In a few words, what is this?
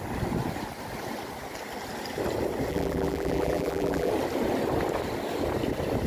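sea waves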